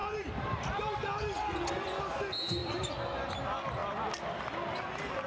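Arena sound of a live college basketball game: a basketball dribbled on the hardwood court over crowd chatter, with a short high referee's whistle about two and a half seconds in calling a foul.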